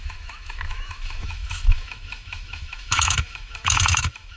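Airsoft PPSh replica firing two short full-auto bursts, each a rapid string of clicks, the second starting about three-quarters of a second after the first. A low rumble runs underneath.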